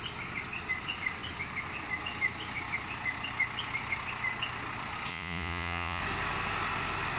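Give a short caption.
Bull SD76 backhoe loader's diesel engine idling steadily.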